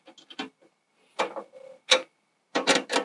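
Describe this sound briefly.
Ratchet wrench clicking in short quick runs as the shutter's mounting bolts are tightened. A few scattered clicks come first.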